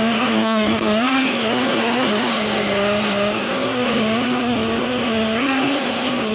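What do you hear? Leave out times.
Small petrol engine of lawn-care equipment running at high revs with a buzzing drone whose pitch wavers as it meets the grass.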